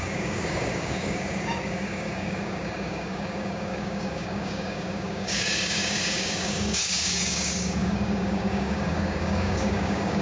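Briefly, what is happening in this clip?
Inside a KiHa 0 series diesel railcar.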